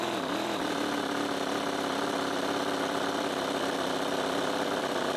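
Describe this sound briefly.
Toyan 28cc (1.7 cu in) nitro-fuelled four-stroke miniature V8 running steadily through its stock mufflers, with a muffled, choked note: it sounds suffocating, as if it can't breathe.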